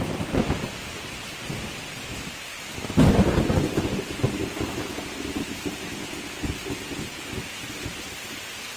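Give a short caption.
Steady rain falling, with thunder.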